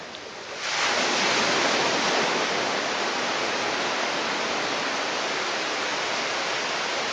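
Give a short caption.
Waves washing on the beach: a steady rush of surf that slowly fades.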